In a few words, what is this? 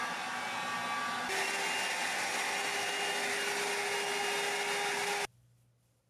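hair dryer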